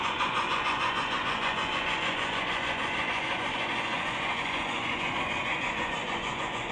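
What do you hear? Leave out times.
HO-scale model steam locomotive's Loksound 5 sound decoder playing steam running sounds through its small onboard speakers, along with the train's wheel noise on the track.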